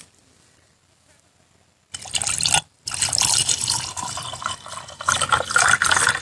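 Melon seed milk pouring from a jug into a drinking glass over ice cubes. It starts about two seconds in, stops briefly just under a second later, then pours on.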